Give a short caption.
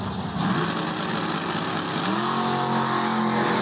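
Drag race cars launching off the starting line and accelerating hard down the strip at full throttle.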